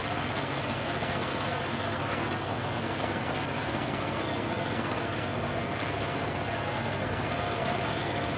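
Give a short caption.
Homemade engine-driven circular sawmill running steadily, its blade spinning free without cutting.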